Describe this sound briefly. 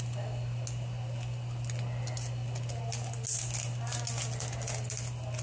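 Stickerless plastic 3x3 Rubik's cube being turned by hand.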